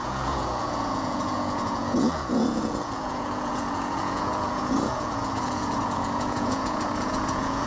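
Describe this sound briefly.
Kawasaki KX100 two-stroke dirt bike engine running at low revs.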